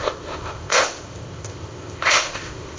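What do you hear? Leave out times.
Irregular metallic clinks and knocks of small hardware against the steel mounting bracket and hotplate of an electric cooktop as the hotplate's washer and nut are fitted.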